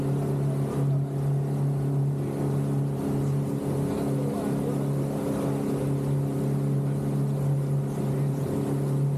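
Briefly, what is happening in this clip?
Motorboat engine running steadily at speed, with water rushing and churning past the hull.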